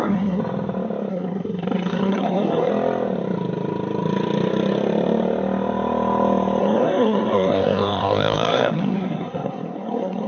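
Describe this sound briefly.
Suzuki Satria FU 150cc single-cylinder motorcycle engine driving a homemade mini pickup, its revs rising and falling as it drives.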